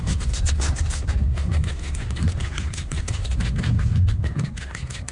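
Small rabbit nibbling Napa cabbage leaves: rapid, irregular crunchy clicks of chewing, over a low rumble.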